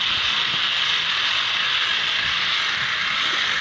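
Steady, even high-pitched hiss of background noise, with faint irregular low knocks underneath.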